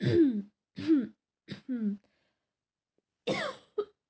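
A woman with a cold clearing her throat and coughing: three rough, falling-pitched coughs in quick succession, a pause of about a second, then one more near the end.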